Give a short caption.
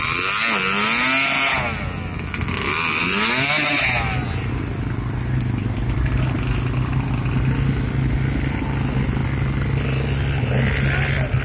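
Dirt bike engine revving hard in three bursts.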